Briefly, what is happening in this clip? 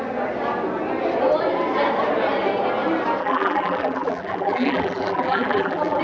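Indistinct chatter of many people talking at once, overlapping voices with no single clear speaker.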